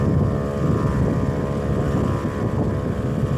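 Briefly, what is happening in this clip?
Motorcycle engine running under way on a rough dirt track; its note climbs, drops off and picks up again several times as the throttle changes.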